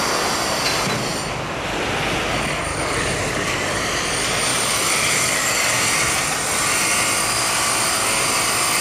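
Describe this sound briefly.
A steady vehicle drone.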